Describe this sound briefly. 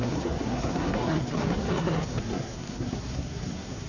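Onboard sound of an 800 W electric scooter being ridden over brick paving: a loud, steady rumble of wind on the microphone and tyres on the pavers, with a thin whine heard at times.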